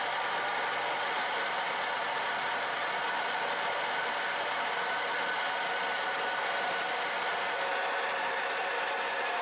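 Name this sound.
coffee grinder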